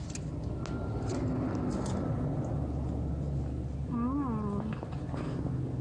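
Steady low hum of a car cabin, with one sharp click about half a second in and one short, whiny call that rises and falls a little after three and a half seconds in.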